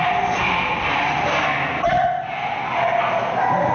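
Several American bully dogs barking in a kennel, a noisy, overlapping chorus that keeps up throughout.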